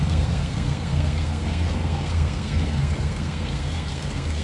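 Marinated chicken pieces shallow-frying in oil in a pan: a steady sizzle.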